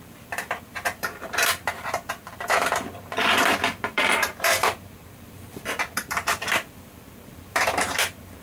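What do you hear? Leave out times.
Small Torx T10 screws clinking and rattling against the Xbox One's steel shield plate as they are handled and set into their holes, in irregular clusters of light metallic clicks.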